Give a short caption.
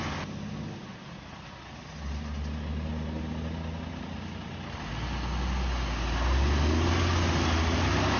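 Heavy diesel semi-trucks driving past one after another, their engines pulling and changing pitch, with tyres hissing on wet pavement at the loudest pass.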